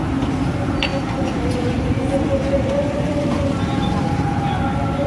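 Steady low rumble of street background noise with faint, indistinct voices and one sharp click about a second in.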